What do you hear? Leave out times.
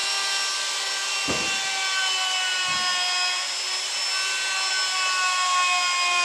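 Handheld electric router running at high speed as it cuts the board: a strong whine that sags in pitch as the bit bites deeper and climbs back as the load eases.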